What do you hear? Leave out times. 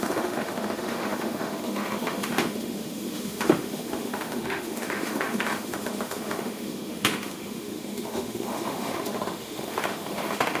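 Balls rolling around the plastic tracks of circular cat scratcher toys as kittens bat at them: a steady rolling rattle with sharp clicks and knocks now and then.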